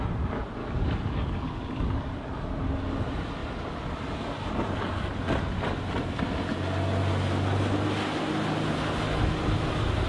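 Mercruiser 4.3L MPI V6 stern-drive engine of a Monterey 204FS bowrider running at speed, with the hiss of hull and spray as the boat carves a hard turn. About six and a half seconds in, the engine's steady drone comes through more strongly as the boat runs close by, over wind noise on the microphone.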